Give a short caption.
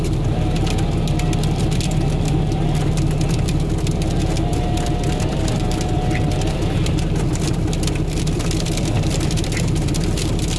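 2017 Ram 3500's 6.7-litre Cummins turbo-diesel inline-six idling steadily, heard from inside the cab.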